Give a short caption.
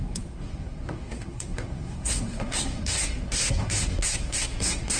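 Phillips screwdriver backing out the screw that holds a plastic air filter cover.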